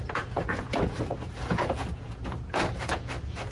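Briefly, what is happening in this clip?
Radiator cooling fan assembly being worked into its mounts, knocking and scraping against the radiator and its clips in a run of irregular clicks and knocks.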